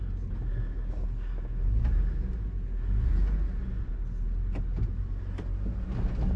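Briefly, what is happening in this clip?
Pickup truck engine rumbling and revving up several times under load as it strains to pull a hitched camper trailer that won't budge, with scattered clicks and knocks.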